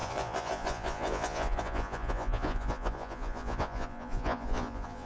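Tippmann X7 Phenom paintball marker firing rapidly, a fast, even string of sharp pops at about seven shots a second with a couple of short breaks.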